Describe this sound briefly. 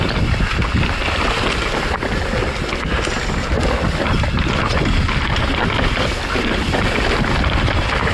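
A mountain bike ridden fast downhill, heard from a helmet camera. Tyres rumble over dirt, roots and rocks, the bike rattles and knocks with many quick clicks, and wind rushes over the microphone.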